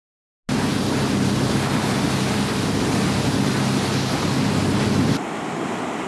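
Silent for about a second, then loud wind and water noise over a steady low engine hum, as from a boat crossing open sea. Just over four and a half seconds in it cuts to quieter surf washing over rocks.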